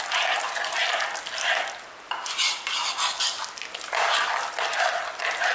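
A fork stirring mashed sweet potato mixture with oil and egg in a mixing bowl: soft, uneven scraping and squishing, with a few sharp clicks where the fork knocks the bowl.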